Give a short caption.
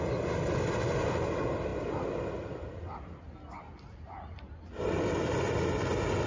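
Hot air balloon's propane burner firing in two long blasts.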